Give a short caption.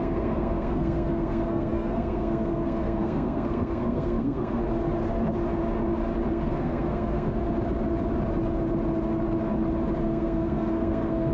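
Kawasaki jet ski's engine running steadily at cruising speed over a rushing noise.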